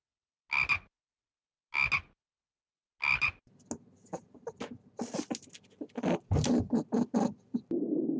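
A frog croaking four times, about 1.3 seconds apart. In the second half, a quick irregular series of short clicks and grunts follows.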